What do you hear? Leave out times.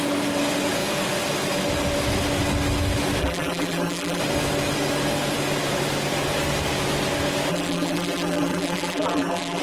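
Sawmill machinery running steadily with a low hum.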